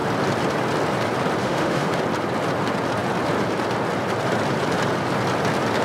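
Steady rain falling: an even hiss with a faint patter of drops.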